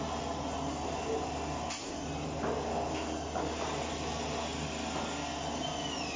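Indoor market ambience: a steady low hum under general background noise, with one sharp click about two seconds in.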